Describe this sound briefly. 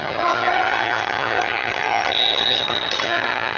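Indoor volleyball play: sharp hits of the ball off hands and the hardwood gym floor, among players' calls and spectators' voices echoing in the large hall.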